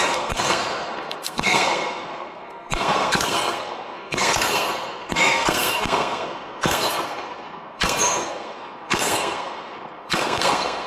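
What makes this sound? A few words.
pistol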